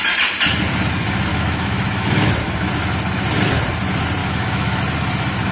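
Triumph Tiger motorcycle's three-cylinder engine cranked briefly on the starter, catching within about a second, then idling steadily. It is a cold start after the bike has stood unused for about 2 weeks to 20 days, left idling to warm up.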